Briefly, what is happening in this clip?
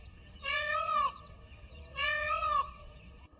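Indian peafowl calling.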